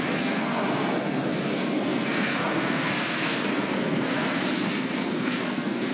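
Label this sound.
jet engine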